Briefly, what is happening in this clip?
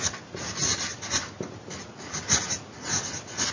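Whiteboard marker writing on a whiteboard: a run of short, faint strokes as a word is written out.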